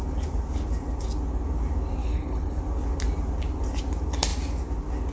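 Pokémon trading cards being shifted and slid between the fingers, giving a few faint flicks and ticks over a steady low hum.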